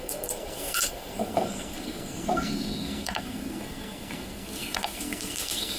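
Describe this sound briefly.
Whole spices frying in hot oil in a nonstick kadhai.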